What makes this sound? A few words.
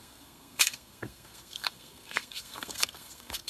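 banknotes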